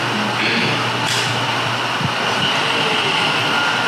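Steady low hum under a hiss of background noise, with a single faint click just over a second in.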